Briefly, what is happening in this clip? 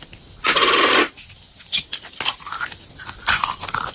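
Glossy slime being mixed and kneaded by hand: a dense run of sticky clicks, pops and crackles.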